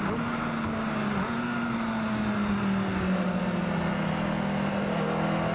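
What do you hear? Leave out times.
Sport motorcycle engine heard from the rider's own seat while riding, its pitch sinking and rising again a few times as the bike slows and picks up speed, over a steady rush of wind.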